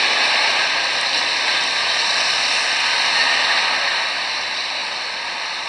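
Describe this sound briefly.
Street traffic: cars passing on a wet, slushy road, their tyres hissing.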